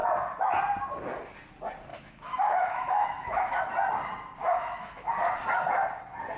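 An animal calling over and over in short pitched calls, several in quick succession and some overlapping, about two a second at their fastest.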